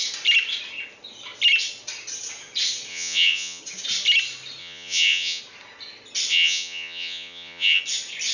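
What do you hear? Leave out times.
English budgie (show-type budgerigar) calling in a dense run of chirps and squawks, loud but not high-pitched.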